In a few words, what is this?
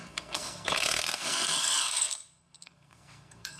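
power wrench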